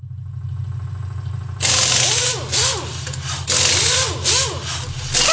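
Construction noise: a steady low machine hum starts just after the beginning, and about one and a half seconds in harsh, irregular power-tool grinding joins it, with a whining pitch that rises and falls over and over.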